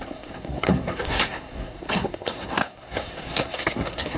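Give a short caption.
A cardboard box being cut and opened by hand with a knife: scattered taps, clicks and scraping of cardboard.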